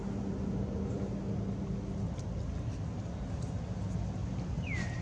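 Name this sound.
engine hum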